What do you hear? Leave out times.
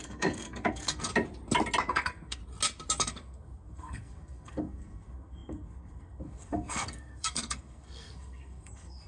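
Hand ratchet clicking rapidly as it winds out the front Brembo brake caliper's 21 mm double-spline bolts.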